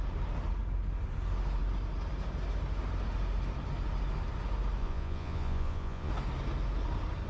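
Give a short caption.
Heavy truck engine running with a steady low rumble.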